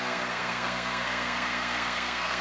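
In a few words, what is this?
motorcycle engine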